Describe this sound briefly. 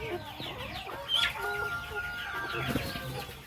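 A mixed flock of free-range chickens (Rhode Island Reds, barred Plymouth Rocks, Buff Orpingtons and native hens and roosters) clucking while they feed, many short calls overlapping, with a few longer held calls among them.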